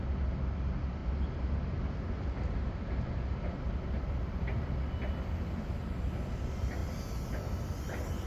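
Steady low rumble of wind and propeller noise from a BetaFPV Meteor whoop drone in low flight, with a few faint ticks in the second half.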